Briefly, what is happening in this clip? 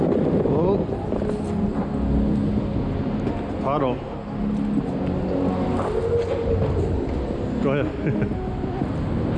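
Continuous road and wind noise from a camera moving along a rough city street, with scattered knocks and rattles from bumps in the pavement.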